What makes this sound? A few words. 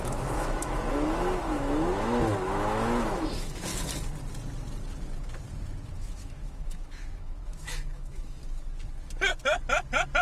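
car engine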